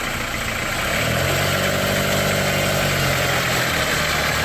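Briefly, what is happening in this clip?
Pickup truck's engine running steadily.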